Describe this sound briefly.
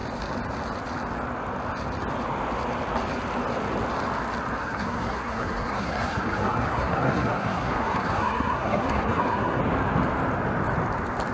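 Steady rolling and riding noise from a single-speed bicycle on a paved bike path, heard from a camera mounted on the handlebars.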